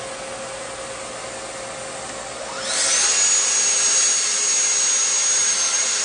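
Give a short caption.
Festool plunge-cut track saw running and cutting into a camphor wood slab in three runs.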